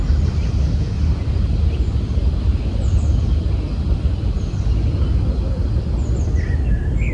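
Scattered bird chirps over a steady low outdoor rumble, with a few louder chirps near the end.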